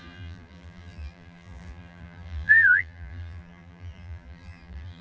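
A single short, loud whistle about halfway through, dipping and then rising in pitch, most likely a person whistling to call a dog back. Faint bird chirps sound in the background.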